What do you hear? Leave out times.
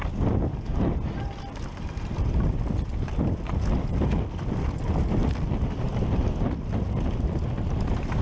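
Wind buffeting a helmet-mounted camera's microphone on a fast mountain-bike descent, with tyres crunching over loose rock and the bike rattling and clattering over the bumps.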